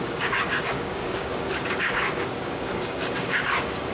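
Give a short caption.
A chef's knife slicing raw pork belly on a bamboo cutting board.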